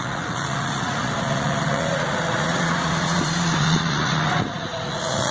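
Small quadcopter's electric motors and propellers buzzing, the pitch wavering up and down as the throttle changes, over a steady lower hum that drops out about four and a half seconds in. Wind noise runs underneath.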